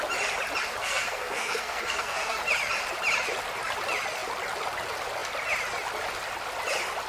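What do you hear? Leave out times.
Running stream with birds calling over it: a steady rush of water under many short, quick chirps.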